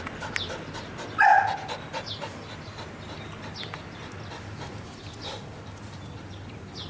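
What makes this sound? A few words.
dog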